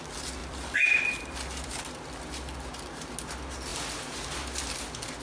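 Palm-leaf strips rustling and ticking faintly as they are threaded and pulled through a weave by hand, with one short, sharp, high squeak about a second in.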